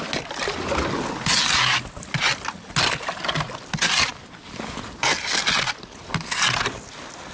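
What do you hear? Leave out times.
Kayak pushing through thin sheet ice under paddle strokes.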